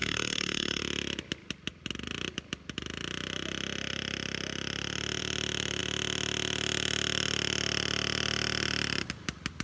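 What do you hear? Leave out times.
Homemade aerosled's single-cylinder two-stroke IZh Planeta motorcycle engine running steadily while driving its pusher propeller, its pitch shifting a little as the sled moves over the ice.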